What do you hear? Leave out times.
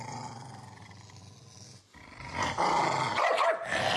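Dog growling in warning with short sharp barks as its tail and paw are grabbed.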